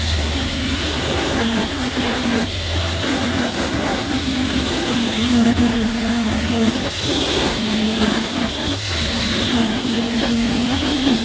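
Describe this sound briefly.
Handheld orbital sander running steadily as it sands paint off an aluminium body panel: a continuous buzzing hum with the hiss of the pad on the surface, rising and falling slightly as it is worked across the panel.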